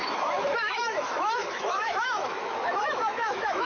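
Several people's voices talking over one another, with no words clear enough to make out.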